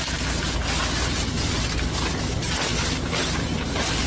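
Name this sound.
tent fabric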